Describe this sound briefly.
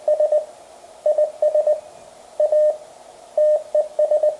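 Morse code at 20 words per minute spelling "THIS IS A TEST".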